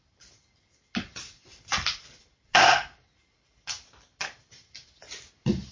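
A series of short knocks and taps as a plastic Play-Doh tub is pressed down onto modelling dough on a hard tabletop and set down, with hands handling the dough; the loudest knock comes about three seconds in.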